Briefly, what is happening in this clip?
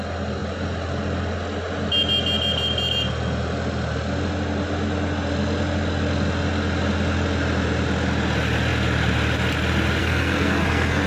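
Sonalika DI-50 RX tractor's diesel engine running steadily while it pulls a rotavator through wet paddy-field mud.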